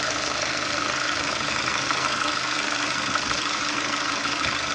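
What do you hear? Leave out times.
2018 Hyundai i30's 2.0-litre GDi four-cylinder petrol engine idling steadily under the open bonnet.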